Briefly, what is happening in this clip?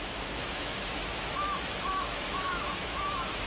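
Steady rush of Shiraito Falls, many thin cascades spilling down a cliff into a shallow rocky stream.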